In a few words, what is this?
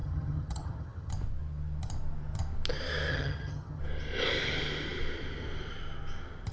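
computer mouse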